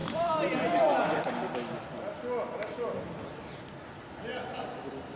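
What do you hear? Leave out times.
Futsal ball being kicked and bouncing on a hardwood sports-hall floor.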